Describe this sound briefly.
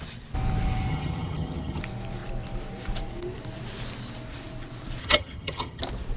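A car door unlatching and shutting with two sharp clicks.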